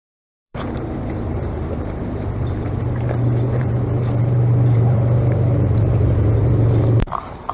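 A steady motor drone with a strong low hum, growing louder over several seconds and cutting off abruptly near the end, leaving quieter outdoor noise with a few light ticks.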